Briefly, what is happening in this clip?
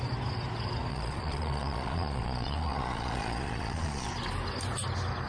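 Insects chirping steadily in a high, pulsing chorus over a low steady hum.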